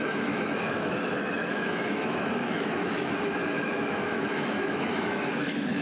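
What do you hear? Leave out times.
Steady, loud roar of a fire-fed wok stove burning under a wok while a cook stirs with a ladle.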